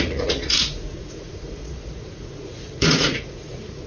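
Dried fava beans set down one at a time on a paper sheet on a table: faint, short clicks, two in the first second and another about three seconds in.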